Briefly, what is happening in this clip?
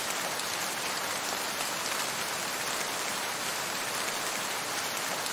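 Steady rain falling, an even, continuous hiss of many drops.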